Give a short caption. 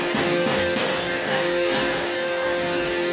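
Hydraulic door-plate embossing press's power unit running with a steady hum made of several tones, whose mix shifts as the press works through its cycle.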